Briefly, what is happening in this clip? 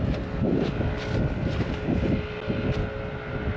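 A steady distant engine drone with wind rumbling on the microphone.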